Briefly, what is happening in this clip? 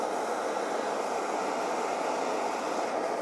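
Bernzomatic propane torch flame burning steadily with a constant rushing noise as it heats a copper pipe fitting to melt lead-free solder into the joint.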